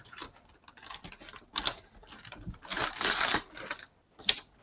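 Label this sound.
plastic bag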